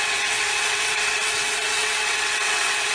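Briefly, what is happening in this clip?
A small high-speed power tool running steadily with a high whine.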